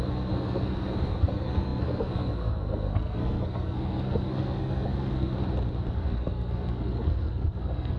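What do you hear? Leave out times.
Diesel engine of a Toyota BJ40 4x4 running steadily under way, a low drone whose pitch drops and rises a few times as the revs change, over road and wind noise.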